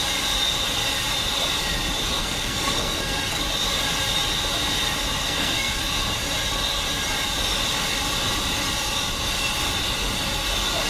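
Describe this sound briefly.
Coal train hopper wagons rolling past on the rails with a steady high-pitched wheel squeal.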